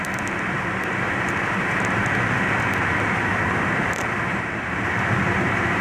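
Steady running noise of a moving vehicle: a low engine drone under an even rushing road noise.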